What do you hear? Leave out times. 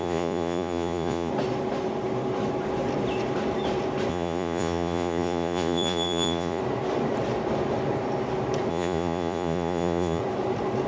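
DQ class diesel-electric locomotive hauling a loaded ore train: a steady engine drone with wheel and rail noise and a constant whine held throughout.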